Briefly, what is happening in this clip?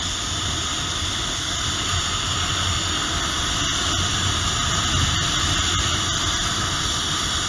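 Steady rushing hiss of a zipline ride: wind buffeting the action camera's microphone and the trolley running along the cable, with a low rumble underneath.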